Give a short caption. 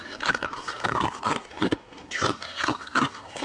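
Freezer frost being bitten and chewed close to the microphone: a steady stream of crisp, rapid crunches.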